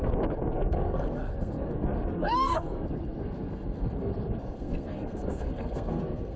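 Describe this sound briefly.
Wind buffeting the onboard camera microphone of a Slingshot catapult ride as the rider capsule moves through the air, a steady low rumble.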